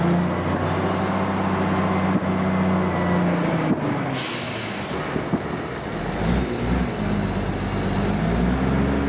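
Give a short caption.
Peterbilt cabover truck's diesel engine pulling away, its pitch rising and falling as it works up through the gears.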